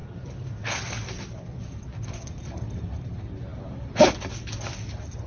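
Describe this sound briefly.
A dog sniffing and snorting with its nose pushed into a gap in brick edging.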